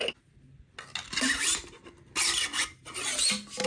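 A 3D-printed lightsaber blade scraping against the inside of a 3D-printed hilt as it is pushed in, printed plastic rubbing on resin, in three rasping strokes of about half a second each.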